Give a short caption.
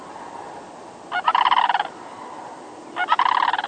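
Sandhill crane calling.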